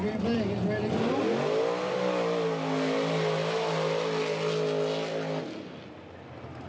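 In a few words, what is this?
truck engine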